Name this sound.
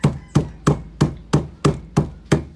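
pounding leaves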